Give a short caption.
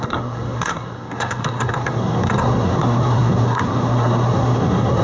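Scattered light clicks and ticks of a screwdriver turning the retaining screw on the plastic removable terminal block of an Allen-Bradley 1769-OB16 output card, loosening it so the block can be pulled out. A low steady hum runs underneath.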